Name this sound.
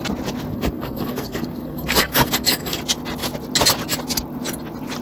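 drag chain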